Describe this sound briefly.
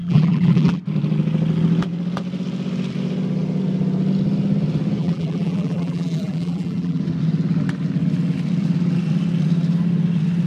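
Cromwell tank's Rolls-Royce Meteor V12 engine running steadily.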